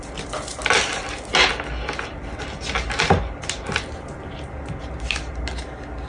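Tarot cards being handled: a few short scraping, rustling sounds as cards are slid off the deck, with one sharp tap about one and a half seconds in.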